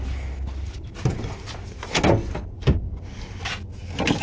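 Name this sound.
power tools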